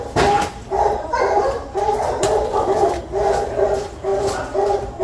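A shelter dog barking over and over in a steady run, two or three barks a second.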